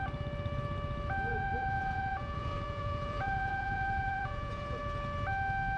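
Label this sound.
crossing alarm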